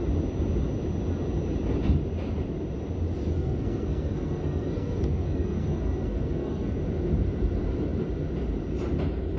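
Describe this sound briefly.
New York City subway train running through its route, heard from inside the car: a steady, loud rumble of steel wheels on the rails with occasional clicks over rail joints.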